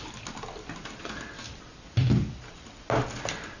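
A Dell Latitude laptop being handled as it is turned over and opened: faint rubbing and light clicks of the plastic case, a short dull knock about two seconds in, and a sharp click about a second later.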